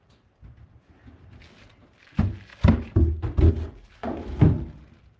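A box being moved about on a workbench: a quick run of knocks, thuds and scrapes about halfway through.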